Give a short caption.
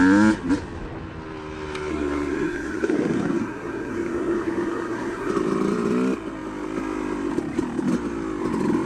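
Single-cylinder dirt bike engine revving up and dropping back over and over while riding, with a few clattering knocks in between.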